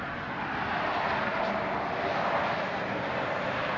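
Rushing engine noise from a passing motor, swelling over the first second or so and then holding steady.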